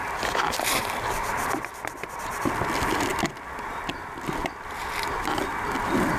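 Close handling noise in dry leaf litter and twigs: irregular sharp clicks and crackles over a steady hiss.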